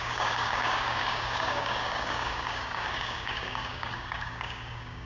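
Scattered clapping and a murmur of voices in a large hall after a badminton rally, loudest in the first couple of seconds and dying down.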